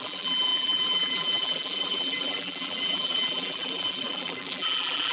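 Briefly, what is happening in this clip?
Model freight wagons clicking and rattling over the rail joints, under the steady drone of the Sudexpress Euro Dual model's diesel engine sound and cooling fan, played by its ESU DCC sound decoder through the speaker.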